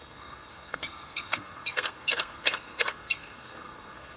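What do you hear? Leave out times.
Steady high-pitched insect chirring, broken by short sharp clicks.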